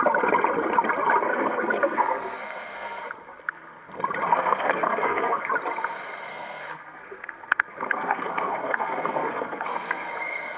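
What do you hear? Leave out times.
Scuba diver breathing through a regulator underwater.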